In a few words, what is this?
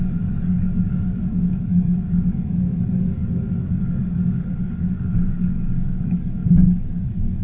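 car engine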